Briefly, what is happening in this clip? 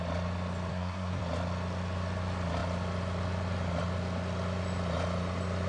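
Large farm tractor pulling a CLAAS Quadrant 1150 Roto Cut large square baler while baling hay windrows.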